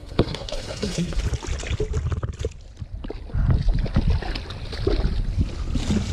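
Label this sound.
water splash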